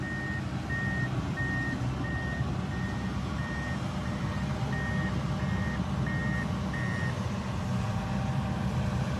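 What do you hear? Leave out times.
Diesel engine of a Case four-wheel-drive tractor running steadily under load as it pulls a loaded scraper pan through dirt.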